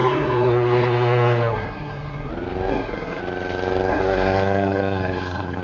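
1.6-class racing hydroplane engine running at high revs. About two seconds in, the pitch falls and the sound drops in level, then it climbs back and holds a steady, slightly rising note.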